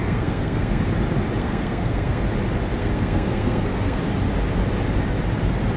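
Steady rushing roar of the Rhine Falls and the churning river water below it, heard from an open tour boat, with wind buffeting the microphone.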